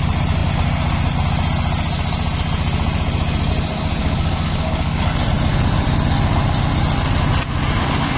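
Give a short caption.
Homemade circular sawmill driven by a stationary engine running steadily while its blade rips a coconut palm log lengthwise into planks. The saw's high cutting noise over the engine shifts in strength several times as the log is pushed through.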